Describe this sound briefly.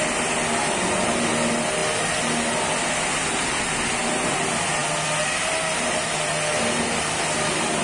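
Handheld electric angle grinder running at full speed with a steady high whine as it grinds and finishes the edge of a granite slab. A lower hum comes and goes under the whine.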